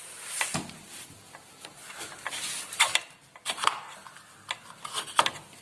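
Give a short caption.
The plastic drain-pump filter cap of an LG front-load washer being unscrewed by hand: irregular scraping and rubbing of plastic on plastic.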